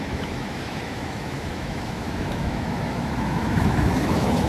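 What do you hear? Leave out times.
Steady rush of a river in flash flood, swollen and running high over its banks.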